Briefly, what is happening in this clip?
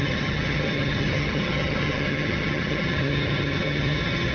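Turner T40 light aircraft's piston engine and propeller running steadily in flight, heard from inside the cockpit.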